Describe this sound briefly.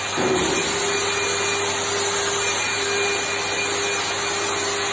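Handheld corded electric disinfectant sprayer running steadily, its motor a continuous high hum with a hissing spray.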